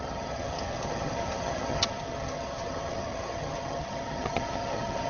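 Steady background hum with a few short clicks of a screwdriver on the metal blade screws of an Andis Master clipper, the sharpest about two seconds in.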